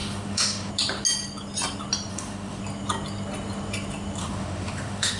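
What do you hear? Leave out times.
Spoon and chopsticks clinking against a porcelain rice bowl while eating.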